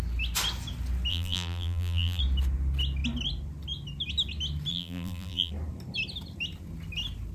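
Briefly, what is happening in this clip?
Baby chicks peeping: many short, high chirps in quick succession, over a low rumble.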